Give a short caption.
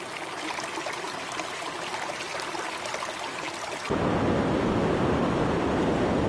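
Shallow river water lapping and splashing around trout held in the current for release.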